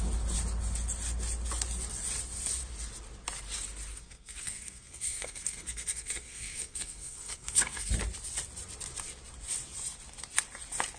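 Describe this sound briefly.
Paper rustling and soft flicks and taps as hands turn the thick, stuffed pages of a handmade junk journal and lift its tucked cards and flaps.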